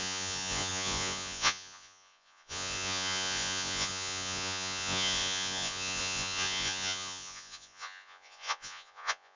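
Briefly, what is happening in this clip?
Metal tools clinking and rattling on the Land Rover axles.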